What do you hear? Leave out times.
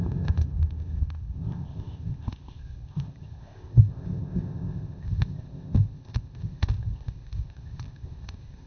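Underwater sound picked up by a submerged camera: low rumbling water noise with scattered sharp clicks and pops.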